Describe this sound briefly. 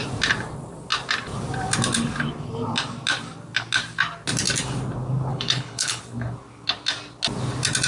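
Ratcheting torque wrench clicking in short, irregular runs as the 10mm bolts of a lower engine oil pan are tightened to 11 Nm.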